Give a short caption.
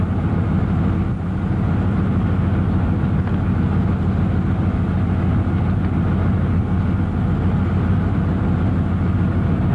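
Steady low engine drone with a constant hum, from the diesel-powered crawler-transporter carrying the space shuttle during rollback.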